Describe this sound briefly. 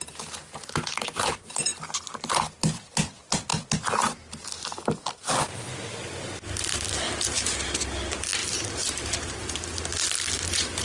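Slime being kneaded, pressed and stretched by hand, making quick irregular pops and crackles as trapped air bursts.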